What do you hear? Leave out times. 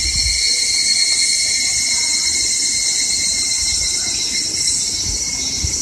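Evening cicadas (higurashi) calling in a chorus of high, rapidly pulsing trills.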